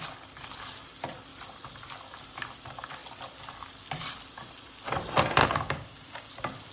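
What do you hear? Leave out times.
Peeled almonds frying in oil and butter in a pan, sizzling while a wooden spoon stirs them, with scraping and light knocks of the spoon against the pan.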